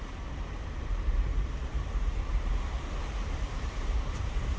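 Steady low rumble of strong hurricane wind buffeting the microphone at a car's open window, mixed with the car's road noise as it rolls slowly along.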